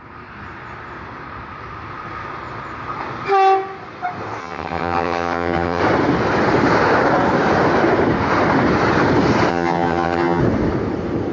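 An electric multiple-unit passenger train gives one short horn blast about three seconds in, then passes close by at speed with a loud rush of wheel and rail noise that builds and fades away.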